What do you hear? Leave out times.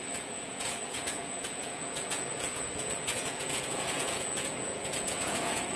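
Optical color sorter running on dried red dates (jujubes): a steady mechanical clatter thick with rapid clicks, over a thin steady high whine.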